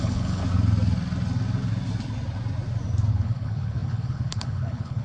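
Low, steady rumble of a motor vehicle engine running nearby, with a brief high double chirp about four and a half seconds in.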